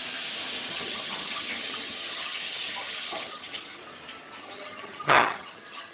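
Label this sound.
water tap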